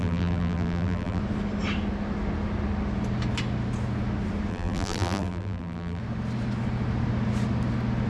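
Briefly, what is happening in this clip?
Metal hose couplings and fittings clanking as a tanker's discharge hose is hooked up, four loud clanks spread out with smaller knocks between, over a steady low mechanical hum.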